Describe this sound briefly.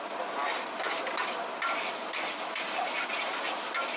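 Char kuey teow noodles sizzling in a large wok, with a metal spatula clanking and scraping against the wok as they are stir-fried.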